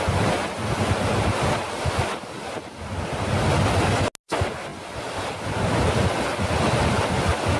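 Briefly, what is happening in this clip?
Large waterfall with a heavy flow crashing over a rock ledge: a loud, steady rush of water.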